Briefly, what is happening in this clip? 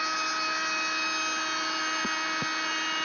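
Electric router running at full speed with a steady high whine while its bearing-guided bit trims a wooden board fed by hand.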